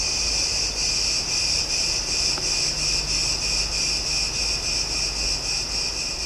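Crickets chirping in a steady high-pitched chorus, with a fast, even pulse.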